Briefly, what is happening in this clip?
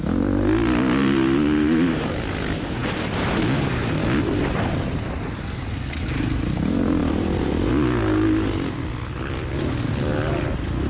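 Dirt bike engine heard from onboard while racing, revving up and falling back again and again, with a hiss of wind and track noise underneath.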